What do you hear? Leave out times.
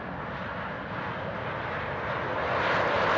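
Jet engines of a landing Airbus A320-200 running during its rollout on the runway.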